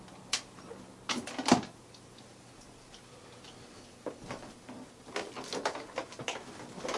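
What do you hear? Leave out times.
Handling noises of an upright vacuum cleaner being unplugged and its power cord wound onto the handle: scattered clicks, knocks and rustles.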